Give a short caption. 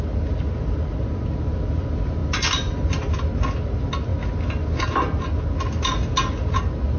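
A metal brake caliper clinking and tapping against the rotor and bracket as it is handled and fitted by hand. There are scattered sharp clicks throughout.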